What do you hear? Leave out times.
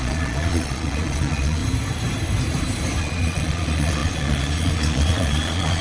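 Berlin S-Bahn class 485 electric multiple unit rolling past close by: a steady, low rumble of wheels on the rails.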